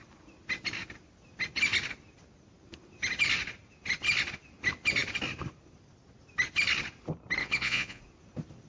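A bird calling repeatedly in short, high bursts, roughly one a second, with a quicker run of calls in the middle.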